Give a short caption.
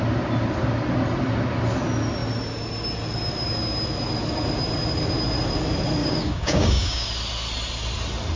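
Train running with a steady low rumble.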